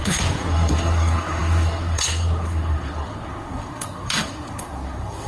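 Tableware clinking at a meal: a few separate light knocks of utensils against dishes, spaced a second or two apart.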